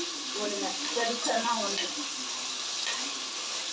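Chopped tomatoes and onions sizzling in hot oil in a pressure cooker as they are sautéed, stirred with a perforated steel ladle. The ladle clinks sharply against the pot about four times.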